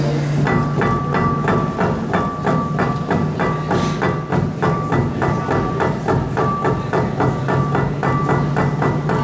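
Ceramic sculpture set rocking on its ceramic base after a push, clacking against it in a steady rhythm of about three sharp knocks a second, each with a brief ringing tone.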